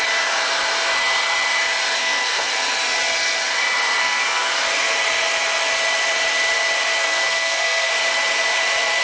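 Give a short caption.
Hand-held hair dryer running steadily, an even rush of air with a steady high whine, blowing hot air onto a vinyl sticker on a motorcycle fairing to soften its adhesive for peeling.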